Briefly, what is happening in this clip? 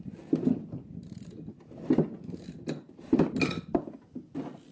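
Buran snowmobile being hauled by hand over wooden floor planks: its rubber track and bogie wheels make irregular clanks, knocks and scraping.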